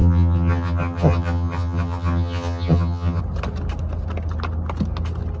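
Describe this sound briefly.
Light, irregular taps and clicks of quail stepping and pecking about a wire-floored cage, over a low steady hum that slowly fades.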